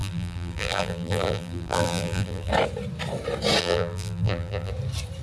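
Irregular scraping and rubbing, with a few louder strokes about a half, one and a half and three and a half seconds in, as the finished rice and millet fufu is scooped and packed.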